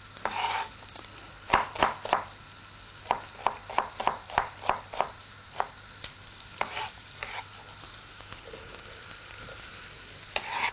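Knife chopping onion on a wooden cutting board, sharp strokes in quick runs of about two or three a second, over a steady faint sizzle of butter melting in a pot. A short rustle comes about ten and a half seconds in as the chopped onion goes into the pot.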